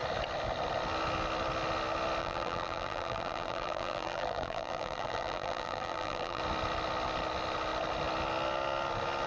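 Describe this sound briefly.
Motorized bicycle's small engine running steadily at cruising speed, its pitch dipping and recovering slightly a few times.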